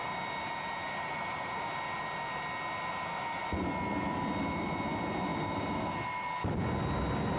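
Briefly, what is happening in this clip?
Jet truck's turbine engine running with a steady high whine.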